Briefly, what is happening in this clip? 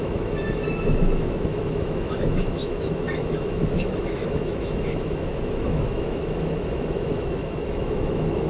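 Car cruising on an expressway, heard from inside the cabin: steady tyre and road noise with engine hum, and a faint constant high tone over it.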